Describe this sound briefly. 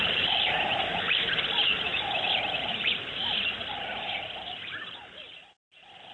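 Wild birds chirping and calling in the bush.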